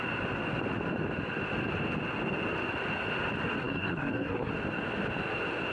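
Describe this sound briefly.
Aircraft engines running at a distance with a steady high whine, under a rushing noise of wind on the microphone.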